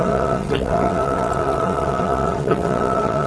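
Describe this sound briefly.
Electrolux 17 kg top-load washing machine agitating a heavy blanket in water.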